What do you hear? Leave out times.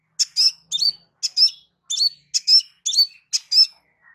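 Crimson sunbird (kolibri sepah raja) calling.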